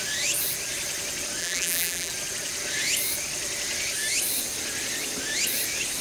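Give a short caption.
Insects trilling steadily at two high pitches.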